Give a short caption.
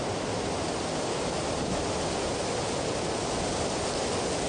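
Wind rushing through tall dry grass: a steady noise with an uneven low rumble, slowly growing louder.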